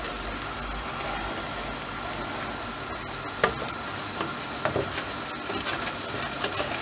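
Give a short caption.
Steady hiss of a tray of dry-yufka börek cooking over a gas burner at full flame, with a few light knocks and scrapes as the metal tray is turned on the stove grate and a wooden spatula touches it.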